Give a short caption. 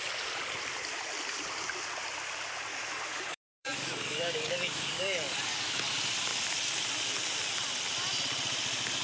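Fast-flowing floodwater rushing in a steady, even wash.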